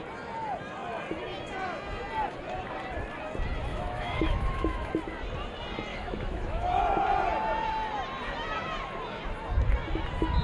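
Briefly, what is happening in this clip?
Stadium crowd noise at a football game: many overlapping voices of fans and players calling out, with a few low rumbles.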